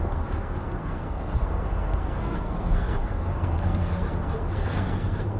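A motor vehicle engine idling with a steady low hum, with faint scattered clicks over it.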